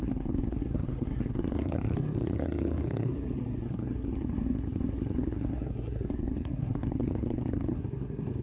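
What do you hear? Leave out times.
Husqvarna Nuda 900R parallel-twin motorcycle engine running at low speed in traffic.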